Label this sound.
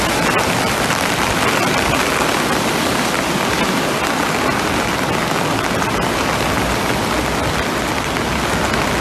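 river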